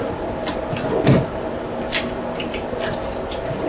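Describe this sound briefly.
Scattered handling sounds, with clicks, taps and rustles as gel is wiped off with a paper towel and things are set down.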